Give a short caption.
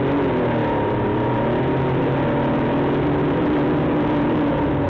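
Snowmobile engine idling.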